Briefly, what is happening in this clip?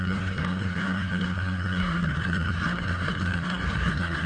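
Quadcopter's electric motors and propellers buzzing loudly and steadily, heard from the GoPro mounted on the drone itself. The pitch shifts now and then as the motors change speed while it flies.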